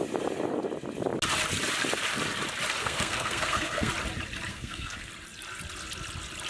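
Water poured from a steel water pot into a large, partly filled metal cooking pot, splashing and gushing steadily as it fills; the splashing grows louder and brighter about a second in.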